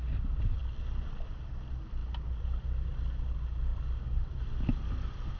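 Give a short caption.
Boat's engine running low and steady with wind buffeting the microphone, and water splashing as a large tuna thrashes at the surface beside the hull.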